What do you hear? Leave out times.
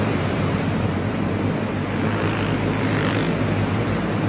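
Several clone-engine racing karts (small single-cylinder four-stroke engines) running laps together on an indoor concrete track in a large hall. The engine noise is a steady, dense din that swells and fades slightly as karts pass.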